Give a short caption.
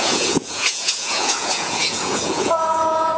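Passenger train running at speed, heard from inside the carriage, its wheels clattering over the rail joints.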